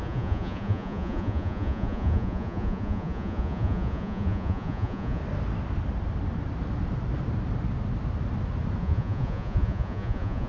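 Steady low rumble of wind on the microphone, over a background of city traffic.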